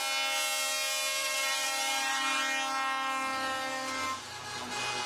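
Multi-note truck air horn blown in one long chord that sinks slightly in pitch as it passes and cuts off about four seconds in, leaving the low running of truck diesel engines.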